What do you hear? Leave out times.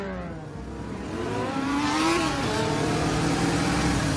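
Motorcycle engine revving hard.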